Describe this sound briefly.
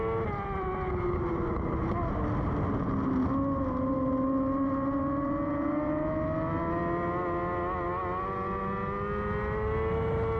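Dwarf race car's engine at racing speed heard from on board.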